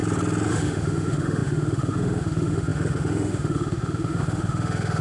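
Chinese replica Honda Monkey's small single-cylinder engine running at low revs with a fast, even exhaust beat, dipping slightly in level about a second in.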